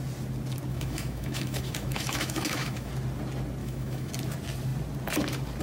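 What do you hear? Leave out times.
Clear plastic photocard sleeve pages in a ring binder crinkling and rustling as the pages are handled and turned.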